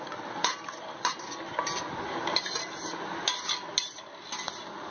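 A metal ladle stirring and scooping milkshake in metal pots, knocking and scraping against the rims and sides in irregular clinks about once or twice a second.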